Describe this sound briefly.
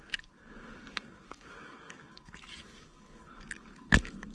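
Small clicks, crunches and scrapes of needle-nose pliers working a deeply swallowed hook out of a sauger's mouth.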